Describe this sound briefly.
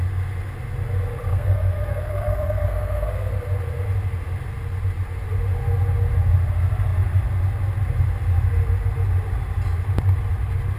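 Wind buffeting the microphone of a camera on a rising weather-balloon payload: an uneven low rumble, with a few small clicks and knocks from the rig.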